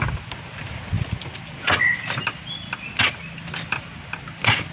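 Three sharp knocks on a wooden dugout canoe, roughly a second and a half apart, while a freshly caught fish is worked out of a nylon cast net, with smaller clicks between them. A short high chirp follows the first knock.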